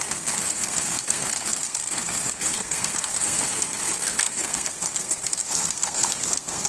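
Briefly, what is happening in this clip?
Heavy rain falling onto a wet paved street and puddles.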